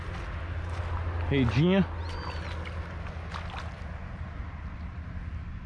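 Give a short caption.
A seine net on wooden poles dragged through a shallow muddy puddle, with faint splashing over a steady low rumble.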